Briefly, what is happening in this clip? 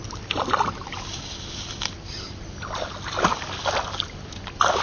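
Water splashing and lapping against a small boat in irregular short bursts.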